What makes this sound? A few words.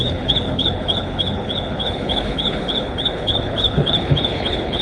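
animal call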